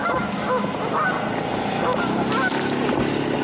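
Geese honking repeatedly in short calls, over a steady low hum that grows fuller about halfway through. A few sharp clicks come near the end.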